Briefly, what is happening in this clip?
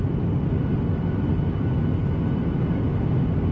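Steady cabin drone of a Boeing 737-800 heard from inside, at a window seat.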